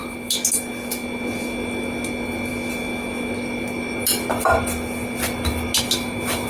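Hand kneading crumbly flour-and-ghee dough in a glass mixing bowl: scattered light clicks and knocks against the glass, the loudest a little under four and a half seconds in, over a faint steady hum.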